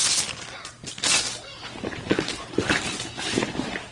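Marbles rattling as they are shaken, dying away within the first half-second, then one short shake about a second in and a few faint clicks and knocks.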